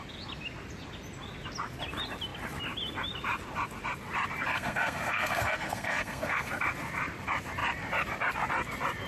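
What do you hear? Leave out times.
Dogs panting hard during rough play, a boxer and a pitbull, in spells of quick, rapid breaths.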